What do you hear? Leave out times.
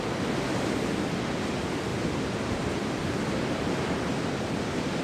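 Ocean surf breaking on a beach.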